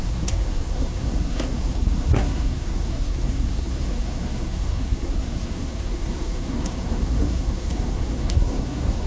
The cracking of ice on the river Shirshima.
Recorded on zoom h4n.
Треск льда на реке Ширшиме. Сильные морозы, лед трещит сам по себе. Запись шумновата, т.к. звук был тихий.